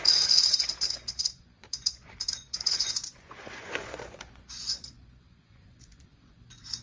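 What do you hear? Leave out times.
Roasted coffee beans clattering into a small glass bowl on a scale.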